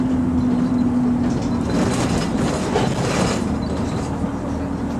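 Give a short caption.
Bus diesel engine heard from inside the passenger saloon while the bus is under way.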